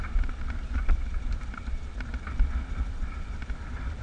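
Wind buffeting a moving camera's microphone, a steady low rumble, with scattered clicks and rattles from travelling over a rough stony track and one sharper knock about a second in.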